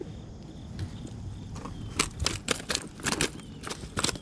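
Loose shoreline stones clattering in quick, irregular clicks and knocks, starting about halfway in, as a just-landed bass is handled and set down on the rocks.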